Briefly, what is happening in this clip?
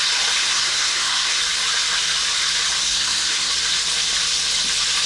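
Buttermilk-battered chicken deep-frying in hot oil in a pot on the stove.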